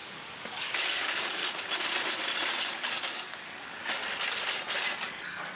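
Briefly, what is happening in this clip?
Stir-frying in a wok: a metal spatula scraping and clanking against the wok amid the sizzle of frying. It comes in loud, uneven stretches.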